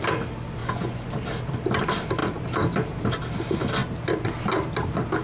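Socket ratchet clicking in several short runs as a 15/16-inch socket turns out the nylon drain plug of an Atwood RV water heater.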